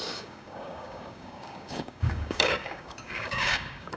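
Eating sounds of someone taking hot mung bean porridge from a metal spoon: short slurps, with the spoon clinking and scraping against the bowl.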